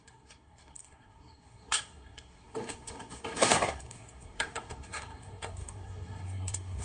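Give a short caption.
Metal parts being handled at a miter saw: scattered light clicks and clinks.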